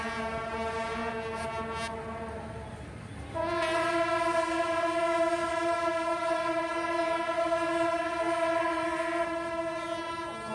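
Brass marching band playing long held notes: one note for the first few seconds, a step up to a higher note about three and a half seconds in, then back down to the first near the end.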